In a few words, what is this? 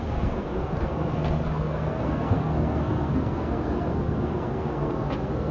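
mechanical hum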